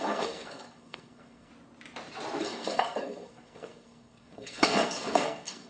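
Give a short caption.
Rope hauled through a pulley block in three pulls, lifting a chain-hung stack of iron weight plates that clink against each other and the chain with each pull.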